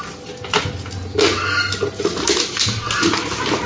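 Plastic powder packet crinkling and rustling as powder is shaken out of it into a plastic jar, with scattered short rustles and a few brief squeaky sounds.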